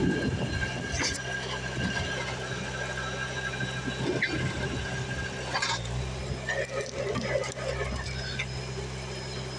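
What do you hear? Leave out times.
Mini well-drilling rig running steadily.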